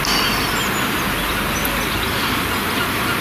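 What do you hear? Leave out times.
Steady outdoor background hiss, with a few faint, high bird chirps scattered through it.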